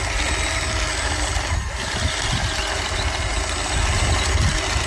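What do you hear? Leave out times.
Radio-controlled model bulldozer running as it pushes dirt with its blade.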